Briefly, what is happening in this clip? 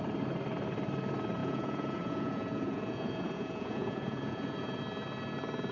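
Turbine helicopter's engine and rotor running steadily, heard from inside the cabin: a steady high whine of several tones over a dense rushing drone.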